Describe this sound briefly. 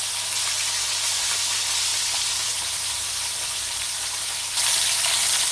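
Whole sprats (small herring) shallow-frying in hot oil in a skillet: a steady sizzle that steps up louder.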